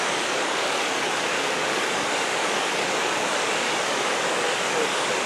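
Kravica waterfall's several cascades pouring into the pool below: a steady, loud rush of falling water.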